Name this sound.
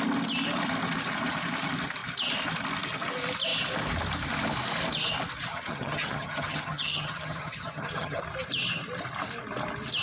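liquid pouring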